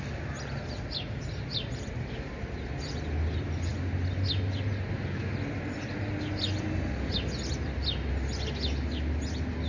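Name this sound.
bird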